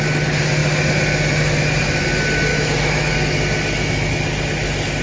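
GWR Class 802 bi-mode train standing at the platform with its underfloor diesel engines idling: a steady hum with a faint higher whine.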